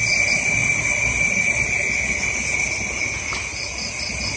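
Night chorus of crickets and other insects trilling steadily at several high pitches. One pulsing trill drops out about a second in and starts again near the end.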